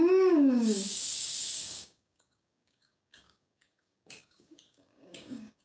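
A woman's closed-mouth "mmm" while chewing a fried chicken drumstick, rising then falling in pitch, followed by a hissing breath of about a second and a few faint chewing sounds.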